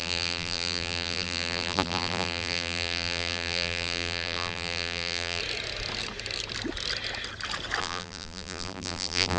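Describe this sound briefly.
Insects buzzing steadily in a high, even hum, with light water noise.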